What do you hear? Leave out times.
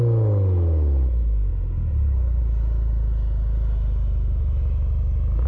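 Subaru Forester XT's turbocharged 2.0-litre boxer four through an aftermarket exhaust.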